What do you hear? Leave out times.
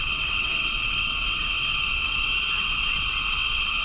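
Tropical jungle animal chorus: several steady, high-pitched drones layered together, with short chirps and calls scattered through them, over a low rumble.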